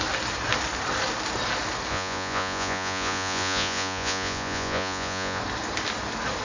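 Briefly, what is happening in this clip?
Sliced shallots, garlic and ginger sizzling steadily in hot oil in a wok, with a few light clicks of a spatula stirring against the pan.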